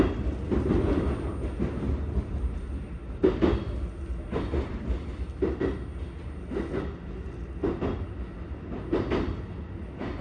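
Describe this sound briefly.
Running noise inside a Keikyu 1000-series commuter car.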